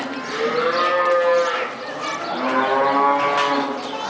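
Cattle mooing: two long moos one after the other, the second beginning about halfway through.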